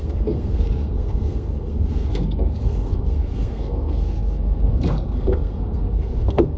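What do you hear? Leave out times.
Ambient sound aboard a small hand-rowed boat on the sea: a steady low rumble of wind and water, broken by several sharp knocks.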